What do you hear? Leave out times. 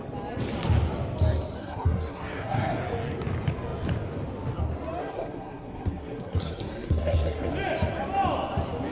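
Basketball game play on a hardwood gym floor: a ball bouncing repeatedly on the court and sneakers squeaking briefly, with players' and onlookers' voices, all echoing in a large gymnasium.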